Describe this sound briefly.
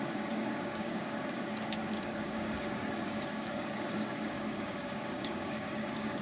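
Steady background hum and hiss.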